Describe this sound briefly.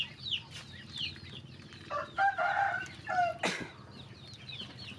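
A flock of ducklings and chicks peeping.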